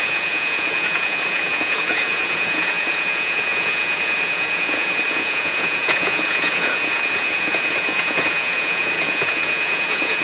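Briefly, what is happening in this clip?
Cockpit voice recorder audio from a Yak-42D's takeoff roll.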